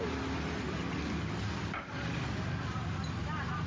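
Steady street noise with motorbike engines running, a light clink about halfway through and a sharp knock just before the end, typical of utensils and a knife at a food stall.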